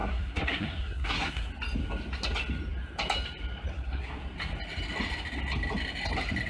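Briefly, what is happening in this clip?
Indian Railways express train coaches rolling past, wheels clacking over rail joints above a steady low rumble, with a thin high whine at times.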